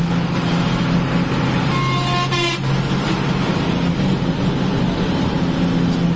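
A bus's engine drones steadily, heard from inside the cab. A vehicle horn sounds once, briefly, about one and a half seconds in.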